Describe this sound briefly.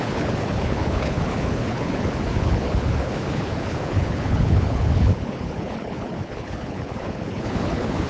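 Fast mountain river rushing over boulders in small rapids, a steady noise of water, with wind gusting on the microphone as a low rumble.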